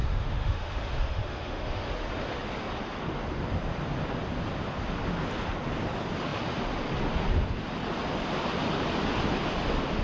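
Sea surging and washing over shoreline rocks, with wind buffeting the microphone; the wash swells louder in the second half.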